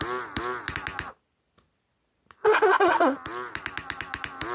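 Vintage 1998 Winnie the Pooh talking plush's nose-wiggle mechanism ticking rapidly in bursts while its nose is held, over a repeating warbling tone. The ticking stops for about a second. A short burst of the toy's recorded voice comes about two and a half seconds in, then the ticking resumes.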